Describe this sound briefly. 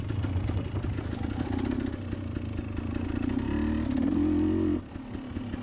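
Dirt bike engine riding a trail, the throttle opening and closing.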